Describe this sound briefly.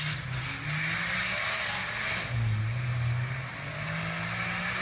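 A Jeep Grand Cherokee's engine revving up and dropping back again and again as it spins doughnuts on a grass field. The revs climb hard in several rounds, with a rushing noise over the loudest stretches.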